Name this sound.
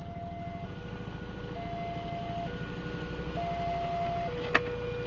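level crossing alarm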